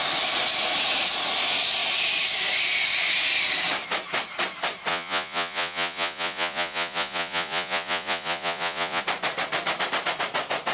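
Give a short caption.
Steam-hauled train.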